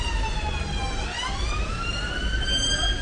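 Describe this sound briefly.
Emergency vehicle siren sounding a slow wail.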